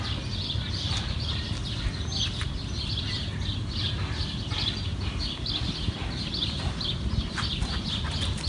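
Two dogs wrestling and scuffling on grass, with scattered sharp clicks, while birds chirp repeatedly in the background.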